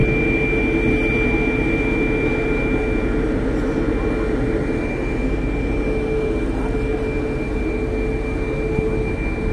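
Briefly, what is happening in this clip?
Indian Railways electric locomotive running its cooling blowers and electrics: a steady hum with a high whine held on one pitch throughout.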